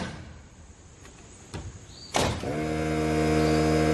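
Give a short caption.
Sharp single shots of a pneumatic nail gun.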